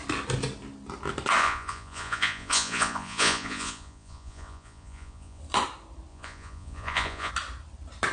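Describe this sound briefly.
Scissors working through thick cardboard: irregular crunching snips and creaks, heavy going because the cardboard is hard to cut.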